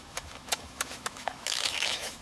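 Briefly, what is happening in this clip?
Close-up eating of a cooked crab.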